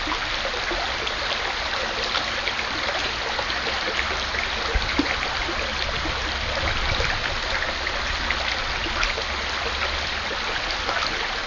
種瓜坑溪, 埔里鎮成功里, Nantou County - Small streams
Small streams
Binaural recordings
Sony PCM D100+ Soundman OKM II